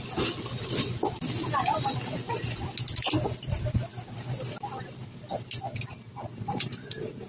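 Hard plastic model-kit parts clicking and snapping as they are handled and pressed onto the figure, with the loudest cluster of clicks about three seconds in, over a faint steady hum.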